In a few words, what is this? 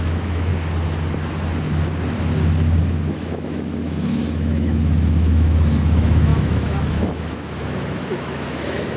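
wind noise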